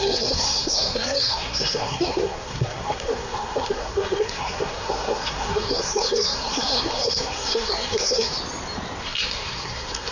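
Birds calling: a rapid run of short, low cooing or hooting calls in twos and threes that stops a little before the end, with small birds chirping higher above them.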